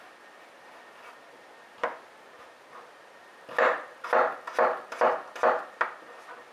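Santoku knife slicing a peeled raw potato on a wooden cutting board. There is a single knock of the blade on the board, then a quick run of six knocks, about two a second.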